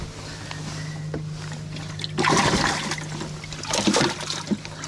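Water splashing in a bass boat's livewell as bass thrash in it, in two bursts about two and a half and four seconds in, over a steady low hum.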